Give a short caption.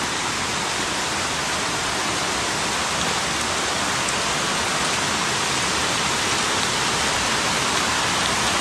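Steady heavy rain together with rushing floodwater in a swollen creek.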